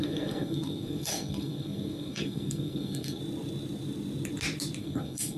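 A handful of small, sharp clicks spread irregularly over a few seconds, from prying at the circlip on the end of a euro cylinder lock; the loudest comes about a second in.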